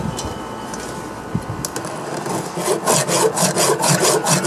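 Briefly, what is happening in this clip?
Round chainsaw file stroked back and forth across the cutters of a saw chain, sharpening it.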